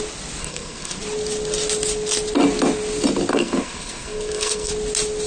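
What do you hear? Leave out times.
Small knife clinking and tapping against a plate while dried figs are slit open.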